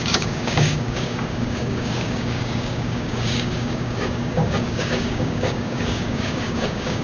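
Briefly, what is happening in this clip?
Pencil scratching on paper in short, repeated strokes as a figure is sketched, over a steady low hum.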